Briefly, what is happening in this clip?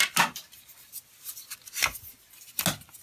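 Hard plastic parts of a BedJet V2 air nozzle and hose fitting clicking and knocking as they are handled and turned over. There are several sharp clicks.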